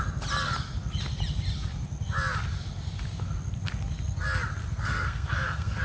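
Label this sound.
crow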